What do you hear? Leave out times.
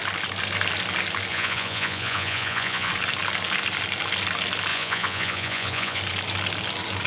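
Hot oil in a deep karahi sizzling and crackling steadily as the finished chicken and potato pieces are deep-fried and lifted out with a slotted steel skimmer.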